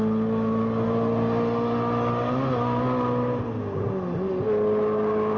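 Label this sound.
rally car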